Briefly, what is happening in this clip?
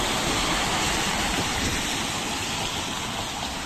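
Bus driving past.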